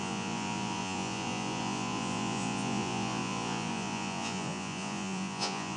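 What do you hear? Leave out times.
Backhoe loader's diesel engine running steadily while its backhoe bucket works at a tree stump.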